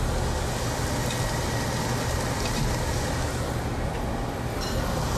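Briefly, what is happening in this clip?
Meat sizzling on a tabletop Korean barbecue grill over a steady low hum and hiss.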